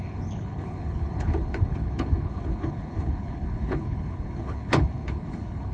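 Pop-up camper door latch being worked with a key: light metal clicks and rattles of the key and latch, with one sharper click about four and a half seconds in as the latch pin lines up.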